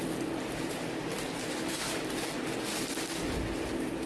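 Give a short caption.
Rustling and crinkling of a folded cotton saree being handled.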